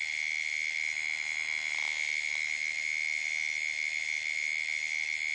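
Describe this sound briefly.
Steady night chorus of calling insects: one shrill high tone with many fainter, higher trills above it.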